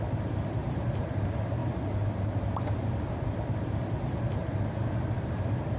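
Steady low hum of city street traffic. Two short rising chirps cut through it, one right at the start and one about two and a half seconds in.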